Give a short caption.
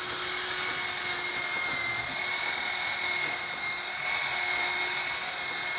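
Electric rotary car polisher with a foam pad running at speed while buffing a car's painted panel: a steady high motor whine that wavers slightly in pitch as the pad is pressed and moved.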